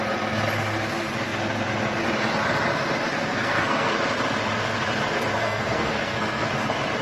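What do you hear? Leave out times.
Helicopter's rotor blades and turbine engines running steadily as it comes down and sits on a grass football pitch, heard from a distance.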